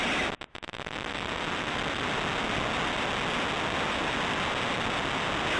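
Loud, steady, distorted static-like noise with no clear tone or rhythm, briefly dropping out about half a second in.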